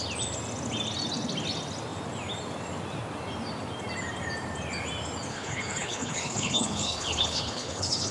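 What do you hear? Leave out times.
Many small songbirds chirping and twittering, with short high calls overlapping throughout, over a steady outdoor background hiss.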